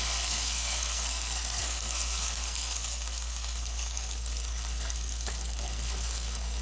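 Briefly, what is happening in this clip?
Mussels in tomato sauce cooking in a stainless steel pot on the stove, a steady sizzling hiss with a few scattered clicks.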